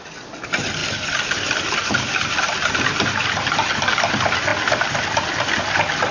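Buttermilk marinade with added salt and za'atar being stirred briskly in a bowl, starting about half a second in: a steady liquid stirring with rapid small clicks of the utensil against the bowl.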